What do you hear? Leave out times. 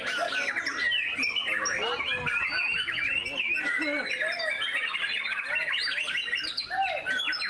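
White-rumped shamas (murai batu) singing in competition: a dense, unbroken chorus of overlapping whistles, trills and chatter from many birds at once.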